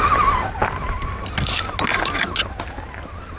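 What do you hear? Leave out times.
Scale RC rock crawler's electric motor and gears whining steadily as the truck climbs over rocks.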